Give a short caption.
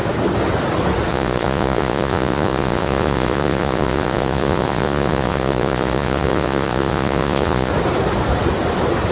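Small waterfall pouring into a rocky mountain stream: a steady rush of falling water.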